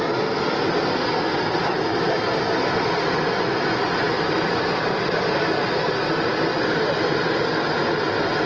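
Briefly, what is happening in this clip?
Flaming torch burning steadily, a continuous rushing noise, as it heats the air inside a large paper festival balloon during inflation. Voices can be heard faintly under it.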